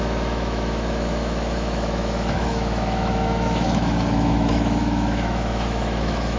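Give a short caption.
Kobelco SK17SR mini excavator running while it digs, heard from the operator's seat: a steady diesel engine drone, with hydraulic whines that swell and fade as the boom and bucket move, and an occasional light knock.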